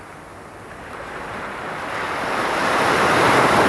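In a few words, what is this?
ocean waves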